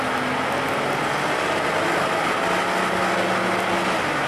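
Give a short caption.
JCB Loadall 541-70 telehandler's diesel engine running steadily.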